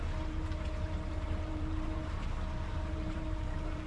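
Sailboat motor-sailing: the inboard engine drones steadily with a low rumble and a steady hum, over the wash of water and wind.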